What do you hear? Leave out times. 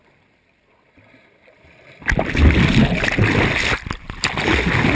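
Cliff jump into a creek pool heard on a handheld GoPro: a rushing noise builds during the fall.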